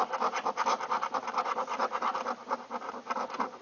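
A coin scratching the coating off a paper scratch-off lottery ticket in rapid back-and-forth strokes, stopping shortly before the end.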